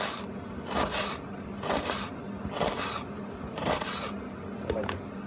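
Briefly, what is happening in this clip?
Kitchen knife slicing a half onion into rings on a wooden cutting board.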